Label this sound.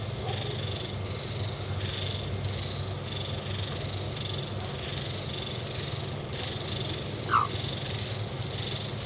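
chicken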